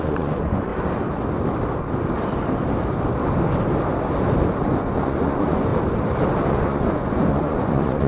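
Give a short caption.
Steady wind noise buffeting the microphone of a motorcycle-mounted camera at road speed, mixed with the motorcycle's running and road noise.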